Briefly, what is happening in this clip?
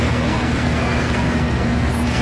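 Diesel engines of fire trucks running steadily, a deep hum with a held low tone.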